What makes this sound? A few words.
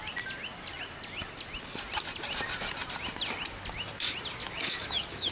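birds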